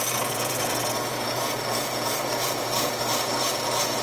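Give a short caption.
Wood lathe running with a boring bar taking very small finishing cuts inside a wooden banjo rim: a steady motor hum under a continuous scraping of the cutter on the wood.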